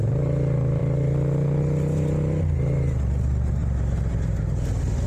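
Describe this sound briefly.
Yamaha MT-07's 689 cc parallel-twin engine and exhaust under way in city riding: the revs climb in each gear and drop sharply at each shift, over and over, with a few lifts of the throttle between.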